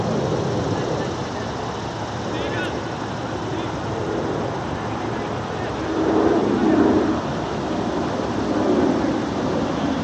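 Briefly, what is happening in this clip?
Several men's voices talking and calling out at a distance across an open field, over a steady background hiss.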